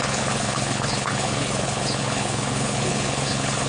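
Steady low mechanical hum with a fine even pulse, and a few faint short higher sounds over it.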